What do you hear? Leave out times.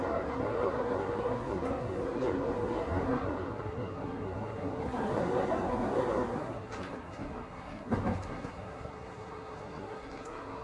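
Cabin running sound of a Keikyu 1000 series (1890 subseries) electric train.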